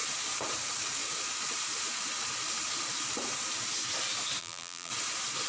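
Onion-tomato masala paste steadily sizzling in hot oil in a steel kadhai, with a couple of faint clicks.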